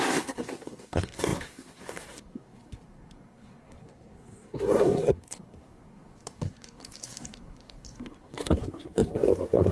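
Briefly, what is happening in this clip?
Hand stitching a sneaker sole: white thread is drawn through the stitch holes of an Air Jordan 1 rubber cupsole sidewall and pulled tight. The result is irregular rubbing, scraping and ticking sounds.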